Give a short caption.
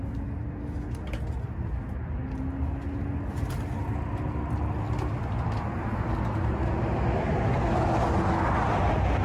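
Road traffic.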